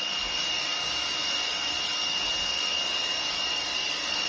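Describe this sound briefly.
CNC milling machine spindle running at high speed with a small drill cutting holes in Delrin plastic: a steady high whine over an even hiss, with no change in pitch or level.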